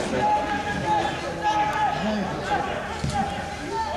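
Indistinct voices of people talking and calling out, with no words picked out.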